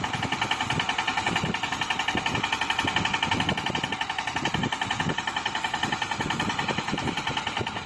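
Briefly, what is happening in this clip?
Small diesel tractor engine running steadily under load while pulling a tined cultivator through the soil, with a rapid, even knocking from its firing.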